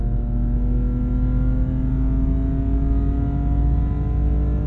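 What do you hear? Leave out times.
BMW E46 330xi's 3.0-litre straight-six with eBay headers and a muffler delete, heard from inside the cabin.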